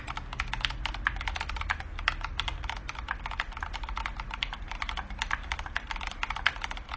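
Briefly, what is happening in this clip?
Mechanical keyboard typing on an Idobao ID80 with Krytox-lubed Turquoise Tealio 65g linear switches and SA-profile ABS keycaps.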